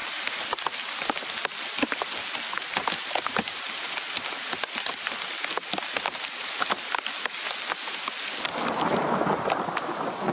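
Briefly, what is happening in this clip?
Heavy rain falling steadily on forest foliage: a dense hiss with close drops pattering.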